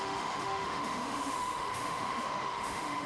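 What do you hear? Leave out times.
E4 series MAX double-decker Shinkansen pulling into a station platform and rolling slowly past.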